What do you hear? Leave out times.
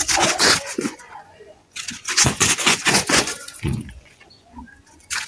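Two Spanish mastiffs scuffling on dirt and gravel.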